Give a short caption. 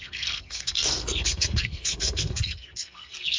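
Budgies chirping and chattering nonstop in a busy, overlapping warble.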